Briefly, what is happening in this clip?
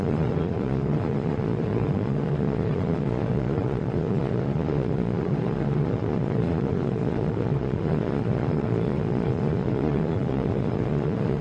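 Steady cabin noise of an Airbus A220-300 in cruise: the low, even rush of airflow and its geared turbofan engines, heard from a passenger seat.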